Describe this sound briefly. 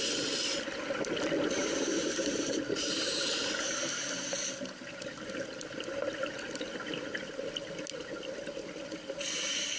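A scuba diver breathing through a regulator underwater.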